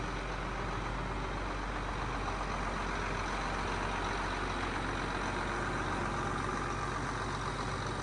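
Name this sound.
tractor engine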